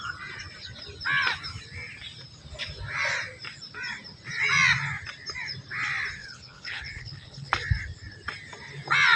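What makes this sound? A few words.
bird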